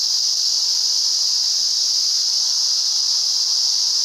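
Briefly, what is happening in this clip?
A steady chorus of insects, a constant high-pitched shrill hiss without pauses.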